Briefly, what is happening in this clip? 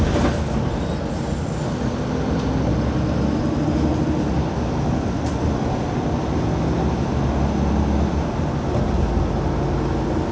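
City bus under way, heard from inside: a steady engine and road rumble with a whine that slowly rises and falls in pitch as the bus speeds up and slows down.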